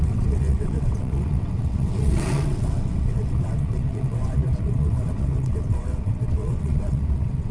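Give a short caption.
Road and engine noise inside a moving car's cabin, a steady low rumble, with a few short knocks or bumps scattered through it.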